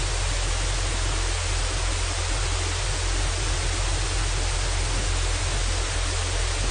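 Loud, steady hiss like static, with a low hum underneath and no change.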